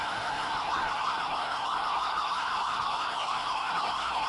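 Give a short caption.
Several emergency-vehicle sirens from police and ambulance vehicles sounding together, loud and overlapping. Fast yelping sweeps come first.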